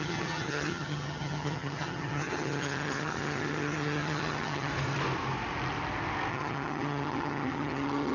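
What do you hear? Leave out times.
Auto-racing audio: race car engines revving, their pitch climbing and falling again and again as the cars accelerate, shift and pass.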